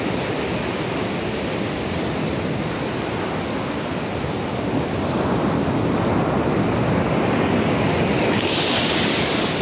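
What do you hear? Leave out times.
Atlantic surf breaking offshore and washing over shallow water at the shoreline, a steady rushing wash.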